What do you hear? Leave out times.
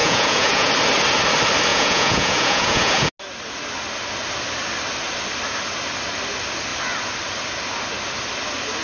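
Water pouring over a stepped stone weir in a steady rush.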